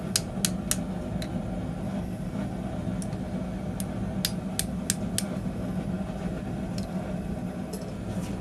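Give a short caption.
Hand hammer striking hot steel on an anvil.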